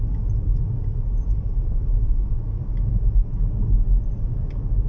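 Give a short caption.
Steady low rumble of a car driving, engine and tyre noise heard from inside the cabin.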